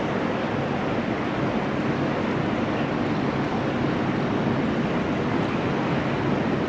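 Steady, even roar of an approaching train running through a long railway tunnel, heard from the underground platform, with air rushing through the tunnel.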